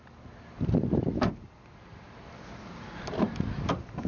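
Hatchback car doors being worked: a door shut with a thud and latch click about a second in, then latch clicks and a thump near the end as the front passenger door is opened.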